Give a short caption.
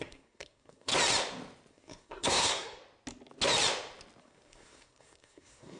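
Cordless nail gun firing nails through flexible crown moulding into the wall.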